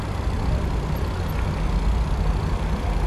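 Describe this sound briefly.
Riding noise on a bicycle-mounted camera: a steady low rumble of wind on the microphone and tyres rolling over stone paving.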